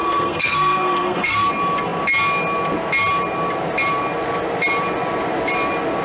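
Diesel locomotive's bell ringing in even strokes, about one a second, over the rumble of the passing locomotive.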